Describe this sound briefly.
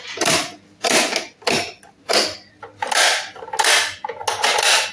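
Plastic pop-up toys clicking as their buttons are pressed, the spring-loaded figures snap up and are pushed back down.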